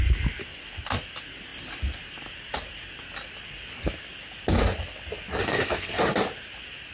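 Light knocks and clicks of work on a wooden plank floor, about half a dozen spread over several seconds with quiet between them.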